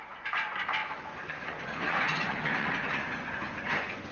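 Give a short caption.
Loaded kiln car rolling on its rails as it is pushed into the kiln.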